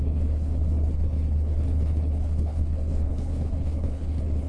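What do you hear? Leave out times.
Truck engine and road noise heard inside the cab while cruising along the highway: a loud, steady low drone.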